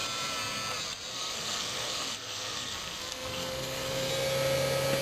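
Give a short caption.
Homemade battery-electric garden tractor working over a dirt mound: a wavering electric drive whine under rattling and scraping noise, with a few knocks.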